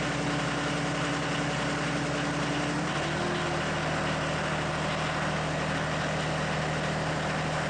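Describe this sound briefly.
Kioti CS2410 compact tractor's three-cylinder diesel idling steadily just after a semi-cold start, its block heater having been plugged in for about an hour.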